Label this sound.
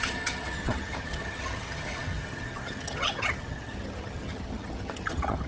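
tools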